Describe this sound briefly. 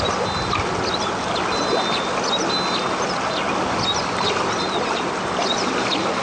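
Steady flow of river water, with many short, high chirps of small birds scattered through it.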